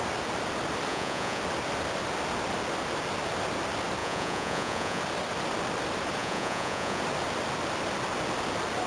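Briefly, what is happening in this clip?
White-water rapids rushing over boulders: a loud, steady, unbroken rush of water.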